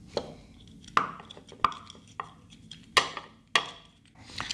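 Small metal screws and a screwdriver clicking and tapping against a stove plug's plastic housing as its terminal screws are undone and removed by hand: about six sharp, separate clicks, a couple with a short metallic ring.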